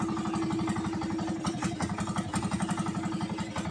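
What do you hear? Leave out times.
Engine of a motorized outrigger fishing boat running steadily while the boat is underway, a rapid, even engine beat with a low drone.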